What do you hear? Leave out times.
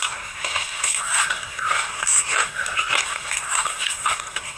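A person chewing a mouthful of black sesame seeds close to the microphone, a dense, irregular crunching and crackling.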